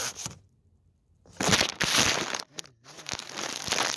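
A phone being handled close to its microphone: a short rustle at the start, then two long stretches of loud scraping, rubbing noise as fingers move over the phone.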